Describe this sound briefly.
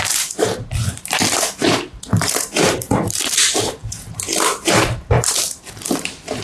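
Crunchy slime squeezed and kneaded by hand, crackling and popping as it is worked.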